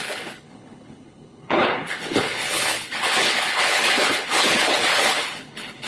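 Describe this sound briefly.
Crumpled brown kraft packing paper rustling and crinkling as it is pulled out of a cardboard box, in stretches broken by a few short pauses. Now and then a knock or clink as glass jars are set down on a glass table.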